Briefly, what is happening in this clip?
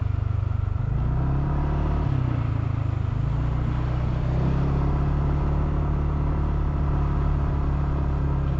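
Motorcycle engine running at low road speed, heard from on the bike.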